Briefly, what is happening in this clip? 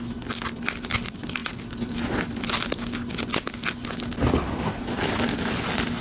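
Fresh gym chalk block crushed and crumbled between bare hands: dense crunching and crackling of the breaking chalk.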